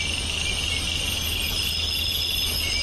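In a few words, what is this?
crickets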